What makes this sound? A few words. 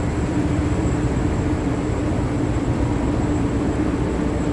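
ship engine room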